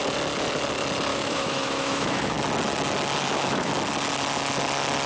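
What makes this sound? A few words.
model aircraft engine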